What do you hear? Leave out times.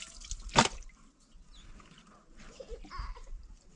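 Hands washing a bunch of fresh greens in water, with bursts of splashing and sloshing.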